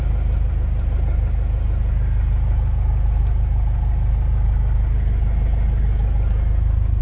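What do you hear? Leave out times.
Cessna 172S's fuel-injected four-cylinder Lycoming engine and propeller running steadily on the ground.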